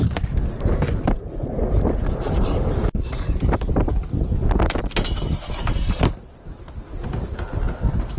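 Skateboard wheels rolling over a concrete skatepark with a steady rumble, broken by sharp clacks and knocks of the board. A scraping stretch ends in a loud smack about six seconds in, after which the rolling drops quieter for a moment.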